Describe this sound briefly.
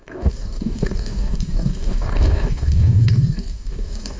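Underwater sound through a GoPro housing: water rushing and bubbling as a spearfisher kicks with long fins.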